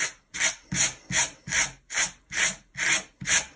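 A wire-pin hand brush drawn repeatedly through a lock of mohair fibre: about ten quick scratchy strokes, roughly two and a half a second.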